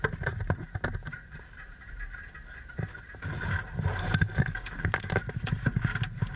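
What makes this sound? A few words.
cockpit handling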